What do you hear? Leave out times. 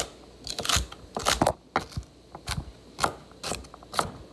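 Kitchen knife chopping celery on a wooden cutting board.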